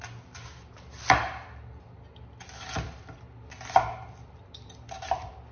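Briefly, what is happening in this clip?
Kitchen knife chopping celery and onion on a wooden cutting board: irregular sharp knocks of the blade on the board, singly and in quick runs.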